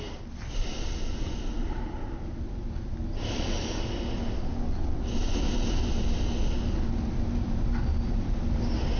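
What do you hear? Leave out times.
A person's slow, audible breathing.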